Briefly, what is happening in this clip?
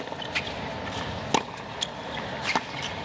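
Tennis rally on a hard court.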